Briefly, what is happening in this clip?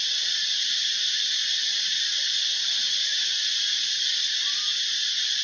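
A steady, high-pitched insect chorus, even in level and without a break.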